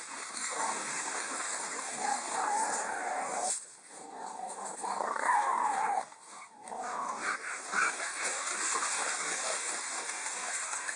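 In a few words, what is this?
dog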